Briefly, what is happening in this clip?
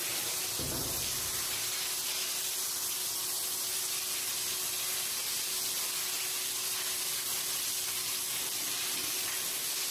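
Water spraying steadily onto a wet rug as it is washed. It is a dense hiss that starts suddenly, with a faint steady hum underneath.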